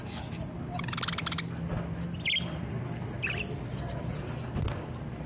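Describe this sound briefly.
Pet budgerigars chirping and chattering: scattered short, high chirps with a couple of buzzy, pulsing bursts of chatter.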